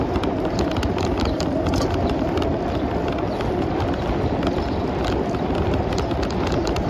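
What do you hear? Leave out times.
Bicycle riding on a paved road: a steady tyre and road hum over a low rumble, with a few sharp clicks or rattles now and then.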